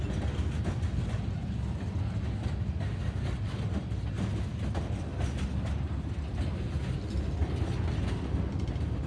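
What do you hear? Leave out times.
CSX freight train passing: its cars roll by with a steady low rumble and wheels clicking over the rail joints.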